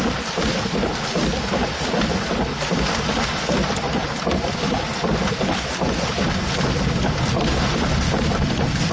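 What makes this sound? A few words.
wind and rain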